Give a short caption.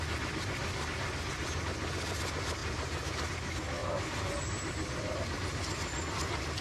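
Automatic bowling pinsetter running through its cycle: a steady low motor drone with continuous mechanical rattling, as the sweep clears the lane and the deck sets a new rack of ten pins.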